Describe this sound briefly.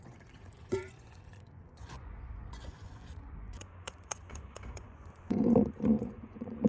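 Hands working flour in a stainless-steel bowl and water being poured in: scraping, splashing and clinks over a steady low outdoor rumble.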